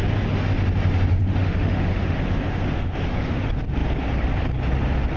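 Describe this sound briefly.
Steady road and engine noise heard from inside a car's cabin in slow traffic through a road tunnel, with a strong low hum under an even rush.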